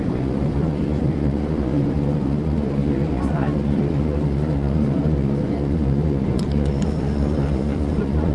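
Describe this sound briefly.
Inside a small diesel railcar under way: a steady, loud, low rumble of the engine and running gear, with a few brief clicks scattered through it.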